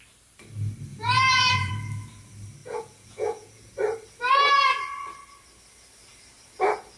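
An animal calling: two long, high, slightly falling calls about three seconds apart, with several short calls between and after them.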